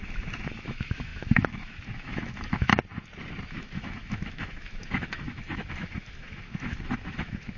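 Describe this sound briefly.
Mountain bike ridden over rough dirt and rock singletrack: a steady rush of tyres on the ground, broken by frequent irregular rattles and knocks as the bike and its handlebar-mounted camera are jolted over bumps.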